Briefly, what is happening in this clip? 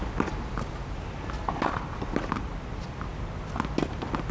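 Tennis ball being hit with a racket against a practice wall: a run of sharp pops from racket strikes and the ball hitting the wall, irregularly spaced and often in quick pairs.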